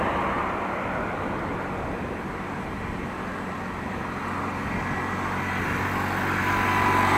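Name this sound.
electric bike motor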